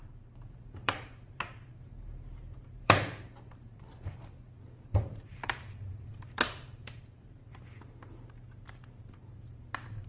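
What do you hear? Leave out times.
Plastic back cover of a Samsung Galaxy Note 10.1 (N8000) tablet being pressed onto its frame, its clips snapping into place. Sharp, irregular clicks, some of them loud.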